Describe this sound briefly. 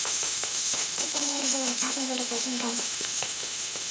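Minced garlic and chopped onions sizzling and crackling in hot oil in a metal pan, with frequent small oil pops.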